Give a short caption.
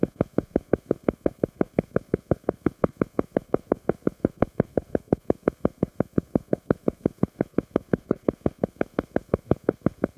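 Theta meditation sound.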